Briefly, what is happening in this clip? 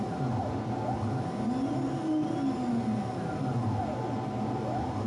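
Homebuilt CNC milling machine (a converted RF-31-type mill) running a program. Its axis motors whine, rising and falling in pitch as they speed up and slow down on each move, over a steady whine underneath.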